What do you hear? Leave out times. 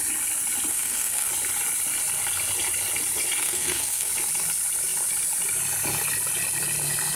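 Water from a garden hose spray nozzle splashing steadily into a plastic bin of water onto a submerged wire grill rack: an even, unbroken rush of splashing.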